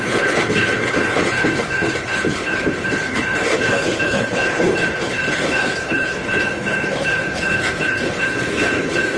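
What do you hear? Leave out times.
Loaded BNSF coal train rolling past, its wheels clattering and clicking over the rail joints, with a grade-crossing bell ringing steadily.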